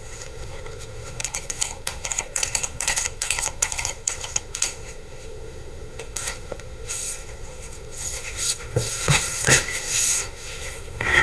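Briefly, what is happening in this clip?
Handling noise of a GoPro Hero10 being mounted on a GoPro Shorty extension pole: small plastic clicks and scrapes from the mounting fingers and thumbscrew, scattered through.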